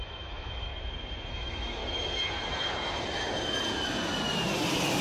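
Beriev A-50 AWACS jet flying past low, its four turbofan engines giving a high whine over a rushing roar. The sound grows louder through the pass, and the whine slides down in pitch over the last couple of seconds as the aircraft goes by.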